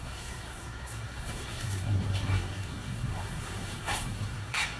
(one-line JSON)
{"title": "新北市板橋區 - ayatakahashi", "date": "2013-07-08 10:30:00", "description": "Thunderstorm, inside the house, Zoom H4n", "latitude": "25.03", "longitude": "121.47", "altitude": "14", "timezone": "Asia/Taipei"}